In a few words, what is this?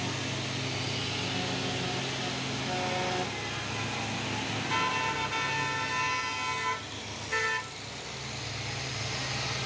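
truck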